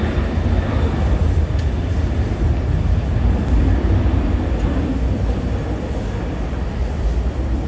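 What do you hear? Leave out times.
Twin-engine jet airliner at takeoff power during its takeoff roll and lift-off, a steady low rumble of jet engine noise.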